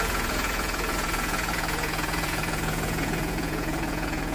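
Powertrac Euro 47 tractor's diesel engine running steadily, heard close up at the engine bay.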